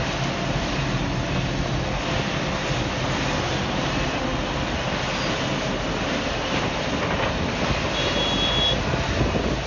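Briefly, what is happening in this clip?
Liebherr 974 crawler excavator working under load: its diesel engine and hydraulics run steadily as the bucket swings and dumps soil into a dump truck.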